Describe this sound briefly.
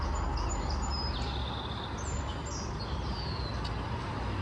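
A steady low rumble.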